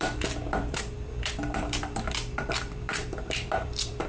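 Okra pods sliced by hand with a small knife, the rounds dropping into a stainless steel bowl: a run of crisp, irregular clicks, about three or four a second.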